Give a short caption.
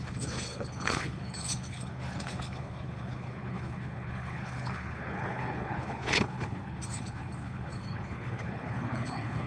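A vehicle engine running steadily.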